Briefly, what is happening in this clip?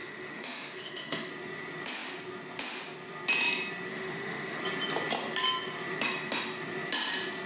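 Steady hand-hammer blows on a handled blacksmith's top tool, a punch, held on a red-hot steel claw-hammer head on an anvil.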